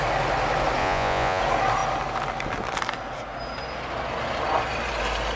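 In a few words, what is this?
car engine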